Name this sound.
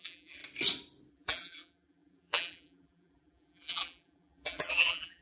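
spoon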